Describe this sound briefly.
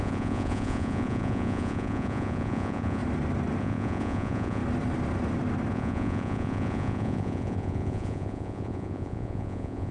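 Hino Blue Ribbon bus's M10U diesel engine heard from inside the passenger cabin, pulling loudly with a heavy howl.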